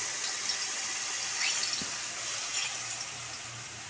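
Tamarind water poured from a steel vessel into a hot pan of fried shallots and spices, a steady splashing pour that slowly fades.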